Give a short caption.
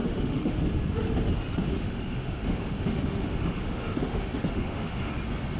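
Queensland Rail train running along the tracks with a steady rumble and many small clicks from the wheels over the rail joints.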